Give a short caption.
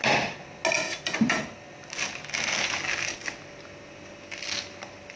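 Thick, pithy pomelo rind being pulled and torn apart by hand.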